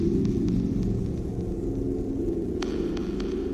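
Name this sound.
ambient drone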